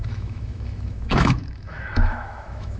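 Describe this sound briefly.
Plastic RV refrigerator exterior vent cover being unlatched and pulled off.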